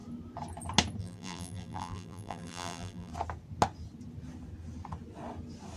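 Mostly quiet, with faint taps and clicks of plastic jelly flats and feet shifting on a wooden floor, and two sharper clicks, one about a second in and one just before four seconds.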